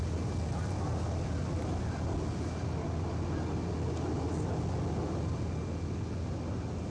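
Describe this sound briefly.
A limousine's engine idling with a steady low rumble, and a few sharp clicks scattered through it.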